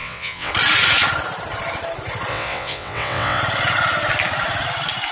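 Motor vehicle engines running, with a loud brief rush of noise about a second in. The engine noise grows louder as a motorcycle comes up and rides past close by, then fades near the end.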